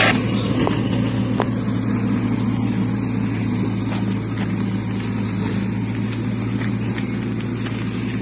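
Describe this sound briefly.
Backhoe loader's diesel engine running hard as the machine pushes earth with its lowered front bucket, grading a dirt road.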